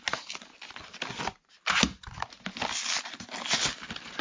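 A trading-card battle deck's cardboard box being opened by hand: paper and card rustling and scraping as the paper insert slides out, with a short pause about one and a half seconds in and a sharper knock near the end.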